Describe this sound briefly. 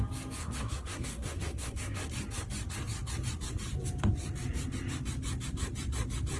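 Kneaded eraser rubbed quickly back and forth over watercolour paper: a soft, fast, even scratching.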